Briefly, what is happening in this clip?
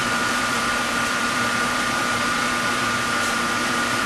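Steady mechanical whir, like a running fan, with a constant low hum and a constant higher tone over it, unchanging and without pauses.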